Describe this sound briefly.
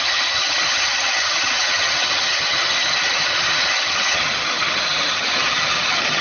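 A 112-year-old steam traction engine hissing steam loudly and steadily, with no exhaust beat.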